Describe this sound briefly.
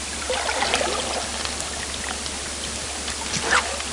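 River water flowing and lapping over a steady hiss, with a few light scattered ticks.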